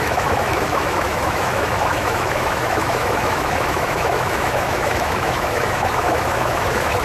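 Small woodland stream flowing, a faint steady rush of water.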